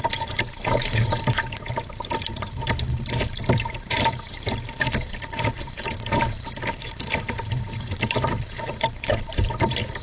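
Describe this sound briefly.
Water slapping and splashing against a plastic sit-on-top kayak's hull and paddle blades dipping as it is paddled through choppy water: loud, irregular splashes and knocks with no steady rhythm.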